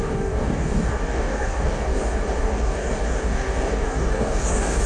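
TEP70 diesel locomotive's 16-cylinder diesel engine running under power as the locomotive moves off, a steady low rumble with a faint steady hum above it.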